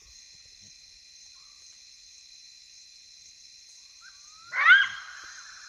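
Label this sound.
jackal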